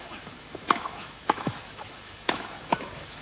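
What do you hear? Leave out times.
Tennis ball being played on a grass court in a hushed stadium.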